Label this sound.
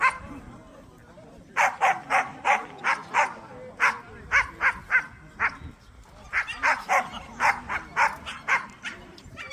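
dog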